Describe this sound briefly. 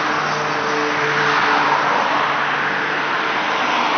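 Steady expressway traffic: tyre and engine noise of cars and trucks passing.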